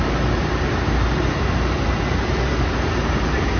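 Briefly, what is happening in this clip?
Steady mechanical hum with an even hiss over it, unchanging throughout: a powered-up CNC tool grinder and shop machinery running.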